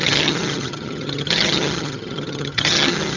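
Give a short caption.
2022 Honda Shadow Phantom 750's V-twin engine running through an aftermarket Vance & Hines exhaust. It idles steadily.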